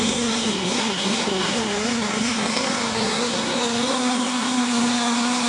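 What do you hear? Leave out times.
Pro street diesel pickup pulling a weight-transfer sled at full throttle.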